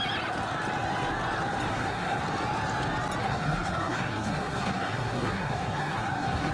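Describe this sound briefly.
Several racehorses galloping on turf, their hoofbeats a fast continuous drumming, with crowd voices shouting and cheering over them.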